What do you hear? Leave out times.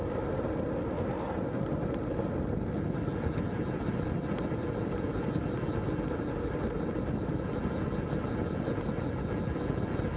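Steady wind rush over a bike-mounted camera's microphone, mixed with tyre and road noise, from a road bike riding at about 37 km/h on asphalt.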